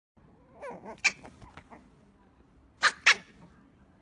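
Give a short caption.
Small white puppy barking: a dozen or so short, sharp yaps, often two in quick succession.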